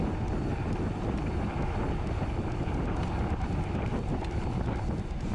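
Wind rushing over the microphone of a rider-mounted camera on a moving mountain bike: a loud, steady rumble.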